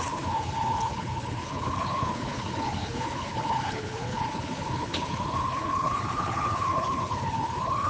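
Hurricane wind whistling through a window: one thin whistle that wavers slowly and irregularly up and down in pitch, over a low, steady rush of wind.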